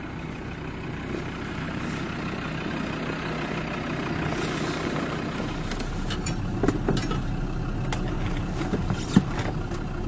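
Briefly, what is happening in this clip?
1999 Land Rover Defender 110's TD5 five-cylinder turbodiesel idling steadily.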